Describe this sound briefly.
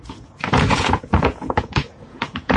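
Plastic-film stand-up zipper pouches being handled and opened by hand. Irregular bursts of crinkling and sharp crackling clicks come and go, with brief pauses between.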